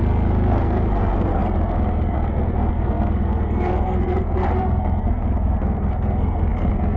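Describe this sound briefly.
John Deere 318 lawn tractor's Onan two-cylinder air-cooled engine running.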